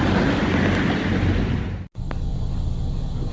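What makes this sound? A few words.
ambient noise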